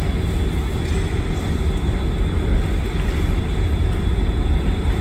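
A steady low rumble of outdoor background noise, with one brief faint click just after the start.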